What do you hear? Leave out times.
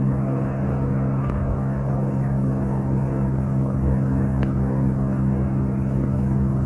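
Steady low machine hum at one constant pitch, with a low rumble underneath.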